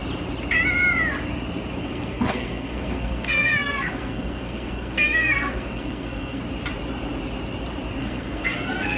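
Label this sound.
cat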